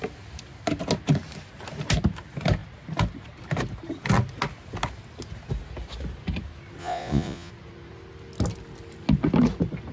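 White plastic fermenting bucket lid being pressed down onto the rim, an irregular string of plastic clicks and knocks, with a second cluster of clicks near the end as a plastic airlock is pushed into the rubber grommet in the lid.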